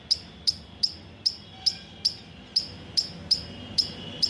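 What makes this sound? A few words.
clicking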